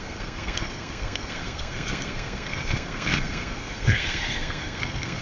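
A steady outdoor hiss with a few soft taps and scuffs on a dirt bank. The loudest is a dull knock about four seconds in.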